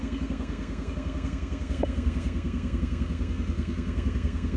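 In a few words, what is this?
ATV engine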